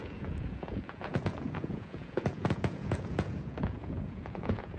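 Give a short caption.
Aerial firework shells bursting in quick succession: sharp bangs over a continuous rumble and crackle.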